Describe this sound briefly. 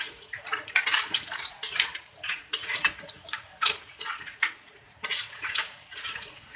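Utensil scraping and clattering against a wok as crab pieces are stir-fried quickly, over a steady sizzle of hot oil.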